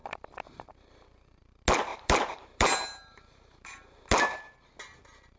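Pistol shots: four in all, three in quick succession about one and a half seconds in and a fourth about a second and a half later, several trailed by a brief metallic ring. Small faint clicks come before the first shot.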